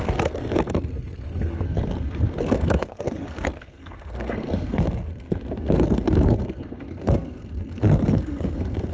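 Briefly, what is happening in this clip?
Mountain bike riding fast down a dirt trail: the knobby tyres rumble over the dirt while the bike clatters and knocks sharply and irregularly over bumps and roots.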